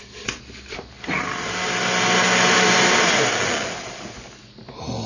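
Countertop blender running for about three seconds, puréeing watermelon chunks into pulp, then winding down. A few knocks come before it starts, and a clatter near the end as the jar is lifted off the base.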